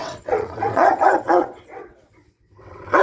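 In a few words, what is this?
dog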